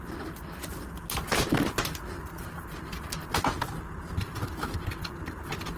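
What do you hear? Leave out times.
Handling noise from thin plastic SureStop switch tubes being looped and routed by hand in a cupboard: scattered light clicks and knocks.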